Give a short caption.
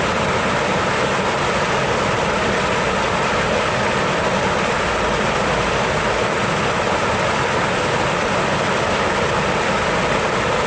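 Fast, shallow river rushing over boulders in white-water rapids: a steady, loud rush of water.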